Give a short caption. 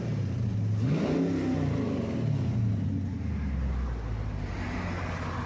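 Dodge Challenger R/T Shaker's 5.7-litre HEMI V8, fitted with exhaust cutouts, idling steadily and loudly.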